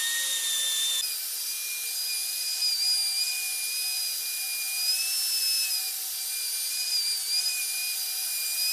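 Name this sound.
router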